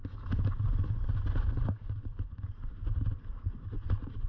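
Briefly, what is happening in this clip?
Skis scraping and hissing over chopped-up snow during a downhill run, with a low rumble of wind buffeting the camera microphone and many sharp knocks scattered throughout.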